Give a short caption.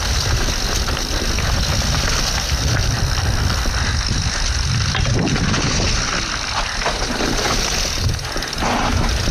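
Mountain bike descending dirt singletrack: tyres rolling over the trail with frequent knocks and rattles from the bike over bumps and roots, under a steady rumble of wind noise on the microphone.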